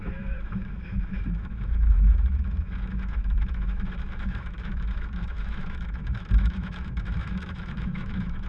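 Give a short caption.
Steady low rumble of a vehicle driving, heard from inside the cabin.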